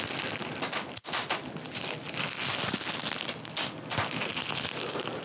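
Plastic bubble wrap twisted right against a clip-on microphone, giving a dense, continuous crackle of small pops and crinkles, with a brief break just under one and a half seconds in.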